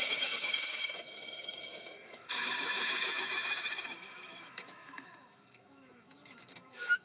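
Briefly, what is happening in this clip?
Drill press twist drill boring a bolt hole in a truck brake drum's flange, cutting with a loud, high-pitched ringing screech.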